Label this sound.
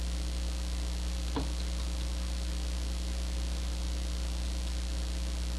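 mains hum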